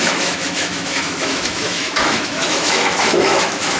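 Cloth wiping and rubbing inside a desktop PC case, brushing over cables and sheet metal, with a few light knocks of handling.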